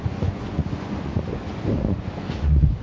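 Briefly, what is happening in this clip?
Whiteboard being wiped clean.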